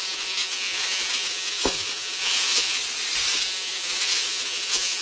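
Ground beef and diced onions sizzling in a hot skillet while a plastic meat chopper breaks up the beef, with one sharp knock about two seconds in.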